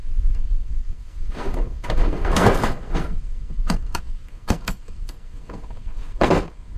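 Chevrolet pickup tailgate unlatched and lowered, then a run of sharp clicks and knocks as gear and toolbox latches are handled in the truck bed, over a steady low rumble.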